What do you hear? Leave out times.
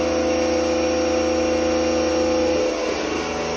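Pump running steadily while pressurising water to hydroform a handpan shell, bulging the steel.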